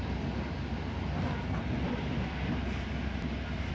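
Steady low rumble of a commuter train coach rolling on the track, heard from inside the car, with a few faint clicks from the wheels.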